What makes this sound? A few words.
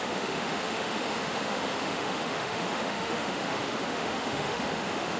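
rushing noise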